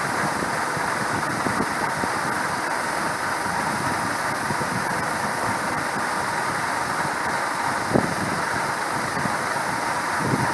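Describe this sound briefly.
A truck engine running with a few knocks and clicks.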